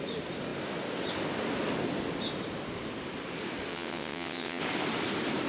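Black Sea surf breaking on a pebble beach: a steady wash of waves that swells gently.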